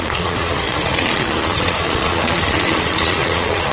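Cabbage bonda fritters deep-frying in a pan of hot oil: a faint, steady sizzle with scattered small crackles.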